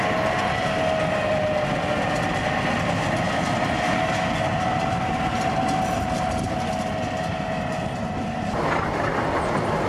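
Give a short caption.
Snowdon Mountain Railway diesel rack locomotive running close by with a steady engine note.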